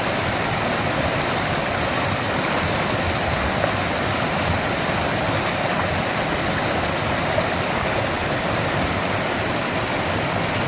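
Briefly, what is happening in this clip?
Swollen mountain stream rushing steadily, a loud, even rush of water.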